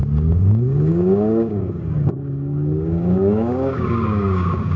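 BMW drift car's engine revving hard, climbing in pitch twice with a brief drop between and easing off about four seconds in, with tyres squealing near the end.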